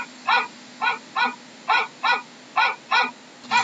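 A dog barking over and over in a steady rhythm, a little more than two barks a second.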